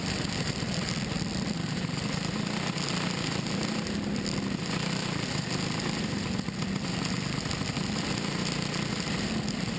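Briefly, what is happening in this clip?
Open-wheel dirt-track race car's engine running hard at racing speed, a loud steady drone heard from an onboard camera, mixed with wind and track noise.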